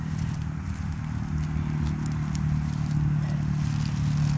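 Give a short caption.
Gloved hands digging and sifting loose soil and turf in a small hole.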